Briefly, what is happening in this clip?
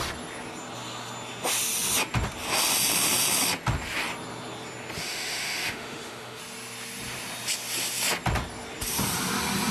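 White handheld stick vacuum cleaner running with a steady motor whine while its brush nozzle works over hair and bedding. The air rush gets much louder in several stretches.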